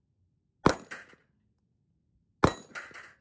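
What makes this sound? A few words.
pistol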